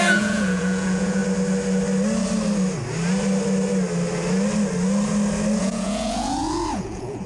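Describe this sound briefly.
A 5-inch FPV racing quadcopter's brushless motors and propellers buzz in flight. The pitch keeps rising and dipping with the throttle, with several sharp upward swoops as the pilot punches out.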